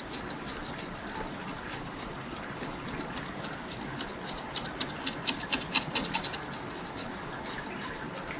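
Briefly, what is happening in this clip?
A scraper blade scratching limescale deposits off aquarium glass at the waterline, in three bouts of quick back-and-forth strokes with pauses between.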